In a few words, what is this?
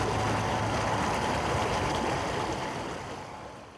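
water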